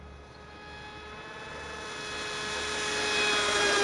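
Turnigy 3656 2600kv brushless motor of a Delta Force Mini Sniper RC boat, running on a 3s lipo, whining at a steady high pitch at speed. It grows steadily louder as the boat approaches and is loudest near the end.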